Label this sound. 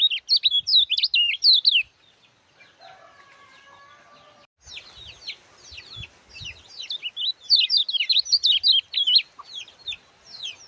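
songbird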